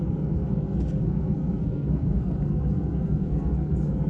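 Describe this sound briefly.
Steady low rumble of an Airbus A320's engines running at low power on the ground, heard from inside the passenger cabin.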